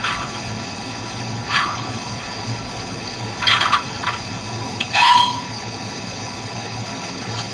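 O gauge model steam locomotive layout with a low steady hum and a few short, sharp clicks and hisses; the loudest, about five seconds in, carries a brief high whistle-like tone.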